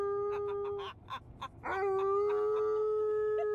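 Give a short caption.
Alaskan malamute howling in a car.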